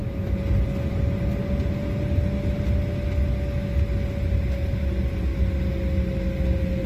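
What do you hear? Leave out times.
Jet airliner taxiing, heard from inside the cabin: a steady low rumble with the engines' whine held at one pitch.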